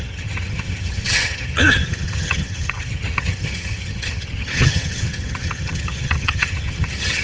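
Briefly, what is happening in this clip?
Skis sliding and scraping over snow through a run of turns: a continuous hiss broken by irregular sharp clacks and knocks from the skis chattering over the snow.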